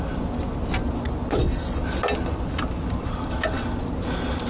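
A wrench working on the rear wheel cylinder's brake bleeder screw: a few sharp metallic clicks and clinks, the loudest about one and a half seconds in.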